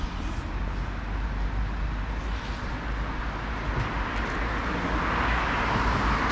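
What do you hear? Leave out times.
Road traffic on a city street.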